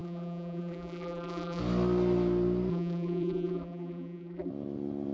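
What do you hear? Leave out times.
A sport motorcycle's engine passing through a corner.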